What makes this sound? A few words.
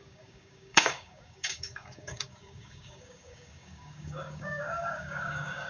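airsoft pistol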